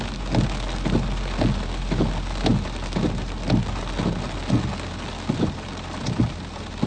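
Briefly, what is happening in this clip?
Heavy rain beating on a car's windshield and body during a thunderstorm, heard from inside the car.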